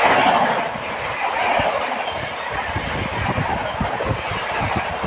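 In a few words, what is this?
train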